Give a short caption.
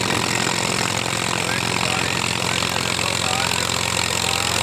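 Massey Ferguson 9500 tractor's diesel engine running steadily under load while driving a Dashmesh straw reaper with an eight-foot cutter.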